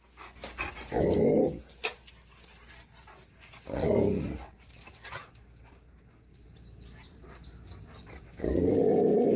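Alaskan malamute and Siberian husky growling in play while wrestling, in three loud bursts: one about a second in, one around four seconds in, and a longer one near the end.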